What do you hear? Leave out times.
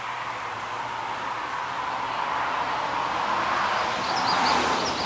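Outdoor ambience with a vehicle passing.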